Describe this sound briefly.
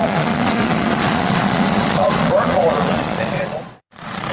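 A pack of racing karts' small engines running and revving together on the track, their pitch rising and falling as they lap.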